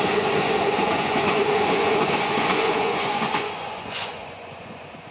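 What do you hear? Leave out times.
Amtrak Sunset Limited passenger train approaching and running past over the railroad bridge.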